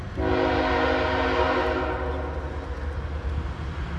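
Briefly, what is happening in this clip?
Freight train's multi-tone air horn sounding long warning blasts.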